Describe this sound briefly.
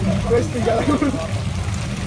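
Several voices talking over a steady low engine rumble, like motorcycle engines idling.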